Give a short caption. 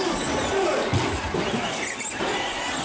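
Several radio-controlled short course trucks racing on a carpet track. Their motors whine up and down in pitch over a steady wash of tyre and running-gear noise.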